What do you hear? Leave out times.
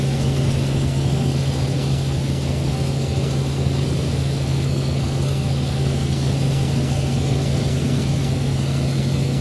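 Helicopter in level flight, heard from inside the cabin: a loud, steady drone of engine and rotor with a strong, constant low hum.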